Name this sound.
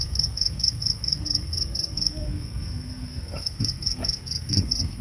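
cricket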